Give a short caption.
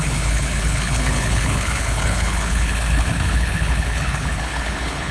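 HO-scale model steam locomotive and coach running past on the layout's track.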